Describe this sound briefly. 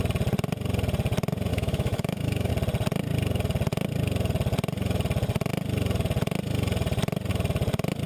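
Kart's Briggs & Stratton Animal four-stroke engine idling steadily with an even low pulse, heard up close from the kart itself.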